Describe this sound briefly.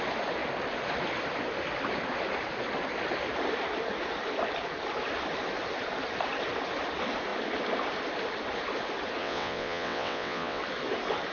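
Steady rush of a wide river flowing over rocks.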